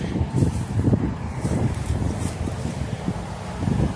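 Wind buffeting the phone's microphone: an uneven, gusty low rumble.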